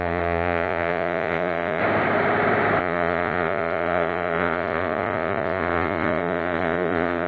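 Diesel engine of a Komatsu hydraulic excavator running steadily as it digs and lifts a bucket of soil toward a dump truck, with a couple of light knocks near the end.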